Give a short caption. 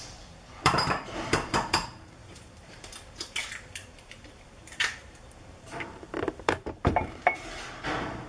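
Metal spoon clinking and scraping against a ceramic bowl as egg is beaten into pancake batter, in several bouts of quick clicks with short pauses between them, and an egg being cracked.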